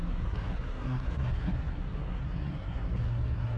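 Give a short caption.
City street traffic: steady engine hum and rumble of passing and idling vehicles, swelling and fading as they move.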